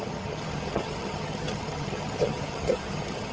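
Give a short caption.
Scattered light clicks and metal taps of tools and screws on the sheet-metal chassis and transformer of a variable frequency drive being taken apart, over a steady low hum.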